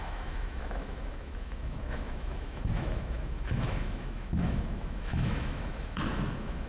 Tallinn, Kultuurikatel - soundwalking
walk in old power plant complex, now used for cultural events. parts of stalker from tarkovsky have been filmed here.